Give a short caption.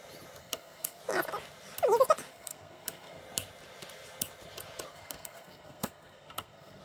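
Small metal clicks and taps of a pick or screwdriver working at the snap ring holding the seal in an aluminium motorcycle fork lower leg.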